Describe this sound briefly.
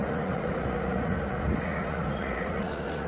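Hyundai 210-7 crawler excavator's diesel engine running at a steady speed, a constant hum, as the machine works its arm and bucket.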